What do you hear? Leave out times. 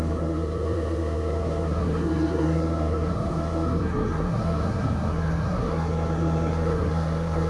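A light single-engine propeller plane's piston engine at full takeoff power, heard from inside the cockpit: a loud, steady drone through the takeoff run and into the climb.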